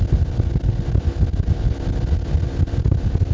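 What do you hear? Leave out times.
Fishing boat's motor running steadily under way, with wind buffeting the microphone.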